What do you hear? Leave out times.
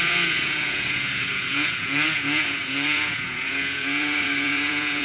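Arctic Cat snowmobile engine running under way, its pitch rising and falling again and again as the throttle is opened and eased, with a steady rushing hiss underneath.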